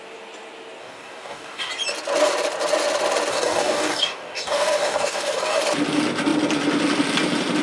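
Straight-stitch sewing machine stitching a seam in runs. It starts about one and a half seconds in, pauses briefly midway, runs at a lower pitch for a while, then gives a short final burst just before stopping.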